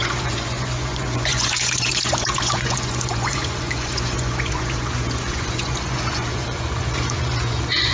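Swimming-pool water splashing and trickling as a dog paddles in it, with a crackly burst of splashing about one and a half seconds in, over a steady low hum.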